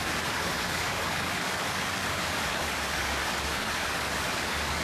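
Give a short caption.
Heavy tropical rain pouring steadily onto a paved driveway and garden plants, a dense, even hiss.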